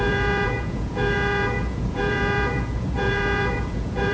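Car alarm sounding faintly, one steady-pitched tone blaring in short blasts about once a second.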